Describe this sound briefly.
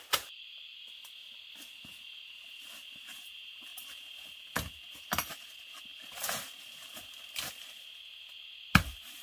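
Steady high-pitched chirring of insects.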